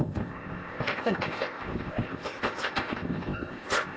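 Narrow-gauge passenger train rolling along, heard from aboard an open carriage: a steady rumble with irregular clicks and clanks from the wheels and couplings on the track.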